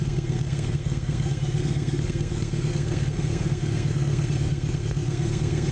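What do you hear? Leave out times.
Honda CBR1000F Hurricane's inline-four engine idling steadily.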